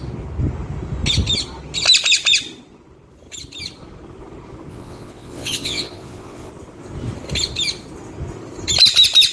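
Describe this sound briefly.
Indian ringneck parakeets squawking.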